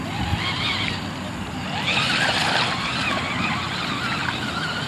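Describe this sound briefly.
HPI Crawler King RC crawler's electric motor and drivetrain whining in repeated bursts as it is throttled through mud, with the pitch wavering between bursts.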